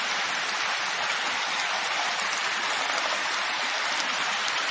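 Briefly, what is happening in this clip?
Steady rainfall: an even, unbroken hiss of rain, with a few slightly louder ticks here and there.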